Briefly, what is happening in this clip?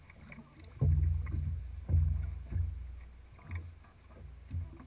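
Water lapping and slapping against a boat hull in irregular low thumps.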